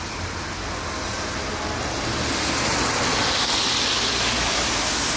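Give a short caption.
Street traffic on a wet road.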